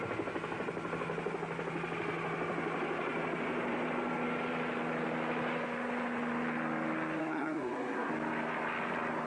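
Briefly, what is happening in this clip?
Bell 47 helicopter in flight, its engine and rotor making a steady rapid chop.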